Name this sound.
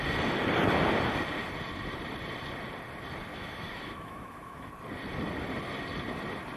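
wind noise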